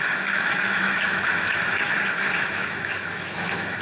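Audience applauding, a dense patter of clapping that starts to fade near the end.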